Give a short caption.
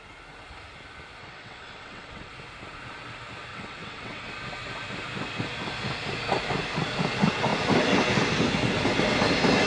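Diesel rail motor 621-721 approaching, passing close and pulling away.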